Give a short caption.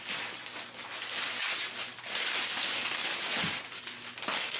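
Thin clear plastic packaging bag crinkling and rustling as it is pulled off a new tote, with several sharp crackles.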